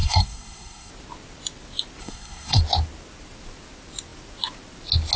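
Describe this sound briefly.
Computer mouse and keyboard clicks: a handful of sharp clicks, some in quick pairs, spread out with quiet between them.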